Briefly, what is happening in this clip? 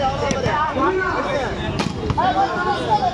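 Voices of players and spectators talking and calling out around a volleyball court, with several sharp smacks scattered through.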